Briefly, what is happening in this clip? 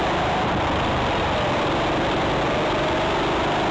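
Go-kart engine running loud at racing speed, heard from on board the kart, its pitch rising and falling as it speeds up and slows through the turns.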